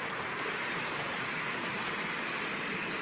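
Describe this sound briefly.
Miniature railway passenger carriages rolling past close by: a steady clatter and rumble of small wheels running on the rails.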